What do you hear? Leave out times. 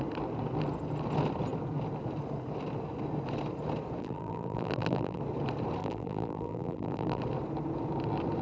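A car's engine and road noise heard inside the moving car's cabin: a steady low drone with scattered short clicks and knocks.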